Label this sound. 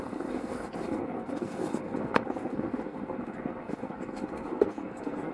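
mattress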